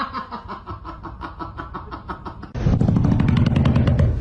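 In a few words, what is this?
laughter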